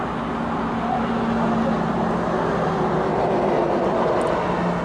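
Road traffic: a passing vehicle whose noise swells to a peak about three to four seconds in and then falls away, with a steady hum that drops in pitch as it goes by.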